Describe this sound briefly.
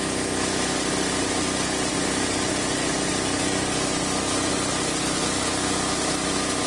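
Small 7.5 hp petrol engine running steadily at constant speed, driving a fodder chopper.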